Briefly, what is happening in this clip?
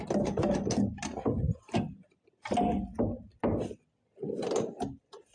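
Irregular clunks, knocks and rattles of metal tools and parts being handled under the truck while the old track bar's bolts are out, coming in short bursts with brief pauses between.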